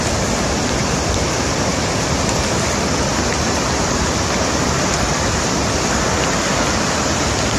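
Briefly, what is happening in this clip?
Heavy rain pouring down in a steady hiss.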